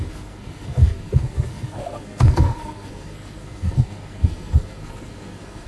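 A computer keyboard being typed on: a handful of soft, dull keystroke thumps at an uneven pace.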